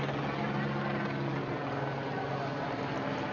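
Steady low drone of a helicopter hovering overhead, with crowd noise beneath it.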